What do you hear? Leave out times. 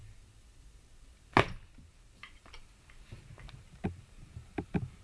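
Drumsticks beating on a bed and pillows used as a makeshift drum kit.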